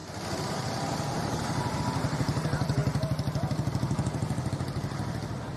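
A small engine running close by with a fast, even putter, louder about halfway through and easing off slightly toward the end.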